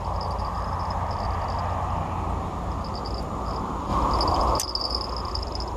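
Outdoor ambience: insects chirring in short, broken pulses over a steady background rush, with one sharp click about five seconds in.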